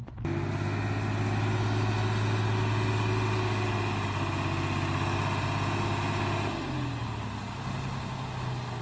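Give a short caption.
Diesel dump truck engine running while the truck backs up.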